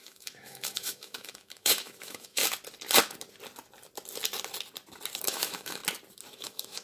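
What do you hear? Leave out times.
The wrapper of a trading-card pack being torn open and crinkled by hand: irregular crackling and ripping with a few sharp, louder rips along the way.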